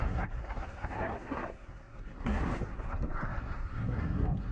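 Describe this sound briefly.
Wind buffeting a helmet-mounted camera's microphone at speed as a mountain bike descends a dry, rocky dirt trail, with tyres crunching over loose stones and the bike clattering.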